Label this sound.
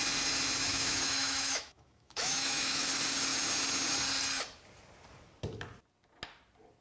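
power tools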